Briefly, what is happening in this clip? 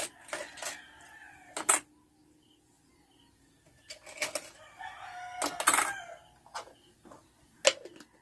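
A rooster crowing, mixed with sharp clinks and knocks of a drinking glass and a steel cup being handled on a wooden shelf.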